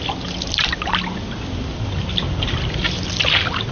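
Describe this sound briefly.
Water trickling and dripping from a canoe paddle on slow strokes through calm water.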